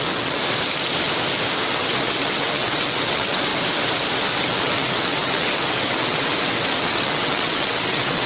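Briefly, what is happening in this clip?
Heavy rain pouring down onto wet paving and hedges in a storm, a steady hiss that does not let up.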